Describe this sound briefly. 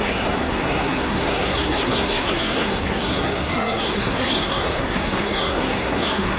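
Nature ambience.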